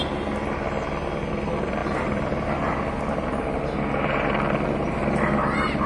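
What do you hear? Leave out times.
Police helicopter circling at a distance, its rotor and engine making a steady beating drone.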